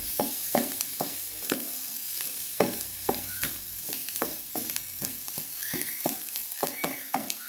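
Wooden spoon stirring and scraping minced chicken and vegetables around a non-stick wok, in quick repeated strokes about two to three a second, over a steady sizzle of frying.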